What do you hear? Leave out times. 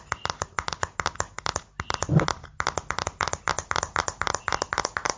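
Fingertips tapping and rubbing close to a sensitive microphone, making a rapid, dense crackle of small clicks.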